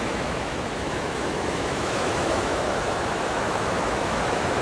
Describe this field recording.
In the beach, Sound of the waves, Zoom H6 MS+ Rode NT4